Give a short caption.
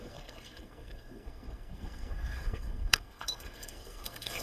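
Choppy lake water lapping against a small fishing boat, under a steady low hum.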